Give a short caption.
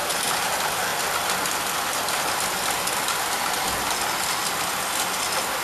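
Model trains running on the layout's track: a steady rolling hum of motors and wheels, with a few light clicks.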